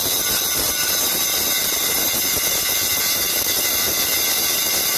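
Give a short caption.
Angle grinder grinding steel rivet heads flush with a rusty frame crossmember, so the rivets can be punched out more easily. A few clicks come first.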